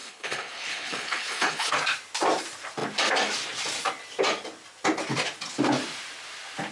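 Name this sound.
handling noise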